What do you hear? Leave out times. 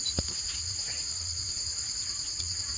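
Insects trilling steadily at a high pitch, two overlapping trills with a few brief breaks, over a faint low rumble.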